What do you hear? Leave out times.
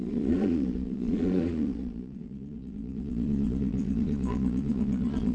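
Honda VT250 Spada's 250 cc V-twin engine idling steadily.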